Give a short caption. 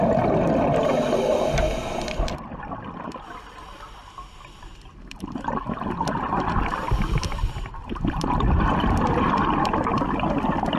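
Scuba diver breathing through a regulator underwater.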